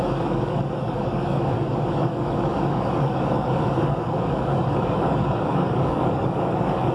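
Automatic car wash machinery working over the car, heard from inside the closed cabin: a steady, even rush with a constant hum under it.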